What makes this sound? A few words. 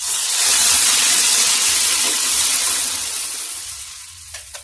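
frying food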